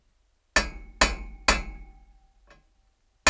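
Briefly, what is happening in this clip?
Hammer striking a socket set on a U-joint bearing cap to drive the cap down into the drive shaft yoke.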